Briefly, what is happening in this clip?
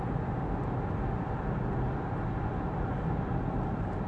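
Steady road and engine noise inside a Ford Mustang's cabin as it cruises at highway speed.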